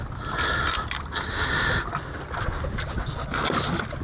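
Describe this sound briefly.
Close handling noise of fishing tackle: clicks and rustles as a metal snap swivel and lure and a rod bag are handled.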